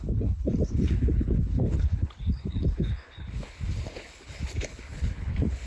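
Wind buffeting the microphone in irregular low gusts, easing off briefly a little past halfway.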